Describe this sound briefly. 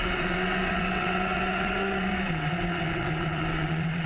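Honda CB1000R's inline-four engine running under way on the open road, its note mostly steady.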